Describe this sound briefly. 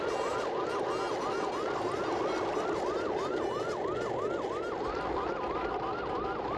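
A siren rising briefly.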